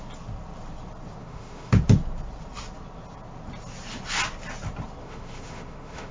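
Handling noises in a quiet small room: two soft knocks in quick succession about two seconds in, then a short swish a couple of seconds later, with a few faint clicks.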